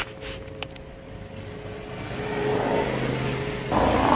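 A motor vehicle approaching along the street, its engine hum and tyre noise growing louder through the second half and loudest near the end. A few sharp clicks in the first second.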